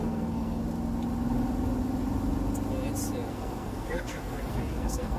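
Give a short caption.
A Porsche sports car's engine heard from inside the cabin, running at moderate speed and pulling through the gears, its note rising and falling with throttle and shifts.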